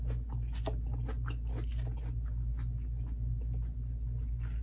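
Close-up chewing and crunching of a mouthful of fresh salad, a quick run of short wet crunches, over a steady low hum.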